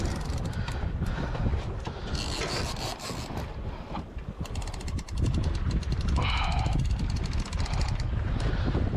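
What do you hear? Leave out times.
Wind rumbling steadily on the microphone over open sea.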